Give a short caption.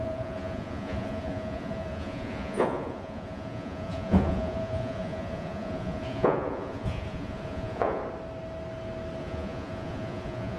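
Workshop background.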